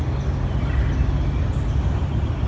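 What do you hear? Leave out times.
Swamp ambience: a steady low rumble with many short bird chirps and calls scattered throughout, and a few faint clicks.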